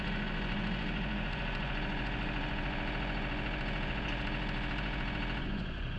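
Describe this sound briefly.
Engine of a small farm utility vehicle running steadily as it drives, with an even low hum.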